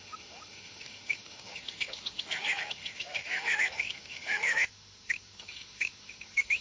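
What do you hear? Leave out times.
Female quail (batair) calls, the 'kirk' call.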